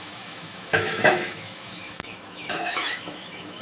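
Bread pieces sizzling as they fry in hot ghee in a metal kadai, with a steel spatula scraping and turning them several times.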